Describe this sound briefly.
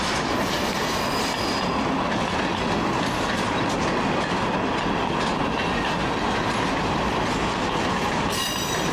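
Freight train cars rolling past close by: a steady, loud rumble and clatter of steel wheels on the rails.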